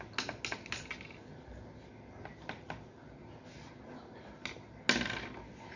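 Crayons tapping on paper and a table top: scattered light clicks, with one louder knock near the end.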